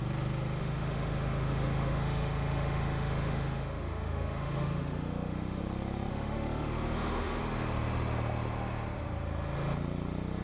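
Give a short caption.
BMW F850GS's 853 cc parallel-twin engine through its stock exhaust, accelerating and shifting through the gears with a quickshifter. The pitch climbs in repeated sweeps with short breaks at each shift and drops back between pulls.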